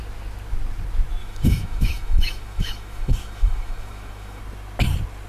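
A quick run of about five short clicks and knocks, then a single sharper, louder click a couple of seconds later, over a steady low hum.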